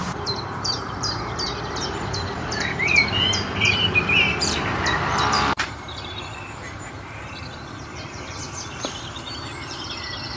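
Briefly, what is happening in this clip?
Wild songbirds singing and chirping over outdoor ambience.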